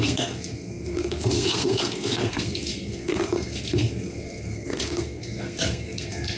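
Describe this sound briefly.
Steel spoon stirring thick rice batter in a stainless steel bowl: wet stirring and pouring sounds with scattered sharp clinks of spoon against bowl.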